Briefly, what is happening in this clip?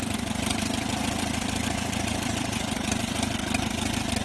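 1955 Allis-Chalmers D270 tractor engine running steadily while the tractor is driven slowly.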